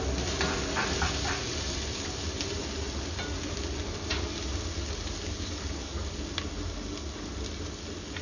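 Chopped onions sizzling as they fry in a heavy black pot, stirred with a wooden spoon, with scattered light clicks. The sound cuts off suddenly near the end.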